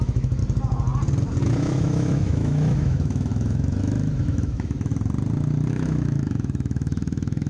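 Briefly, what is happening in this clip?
Honda Twister's single-cylinder four-stroke engine, bored out to 288 cc with a 3 mm oversize piston, high compression for ethanol and a high-overlap cam, running through an aftermarket 969 exhaust. It runs loud and steady, with small changes in revs.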